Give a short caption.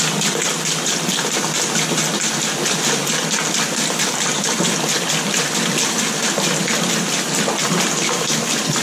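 Gasoline pouring from a plastic gas can through a funnel and hose into a car's fuel tank.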